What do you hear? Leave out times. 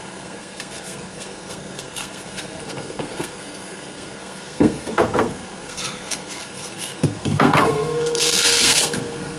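Wooden beehive frames and a beeswax foundation sheet being handled on a wooden board.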